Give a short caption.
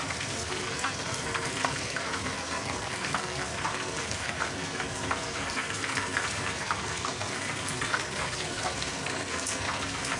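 Shrimp tempura deep-frying in hot oil in a frying pan: a steady, dense sizzle and crackle of bubbling oil.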